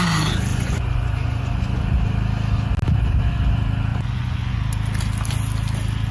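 A kazan and its lid being handled, with a few scrapes and knocks about one and a half to three seconds in, over a steady low hum. A short laugh or exclamation with falling pitch comes at the very start.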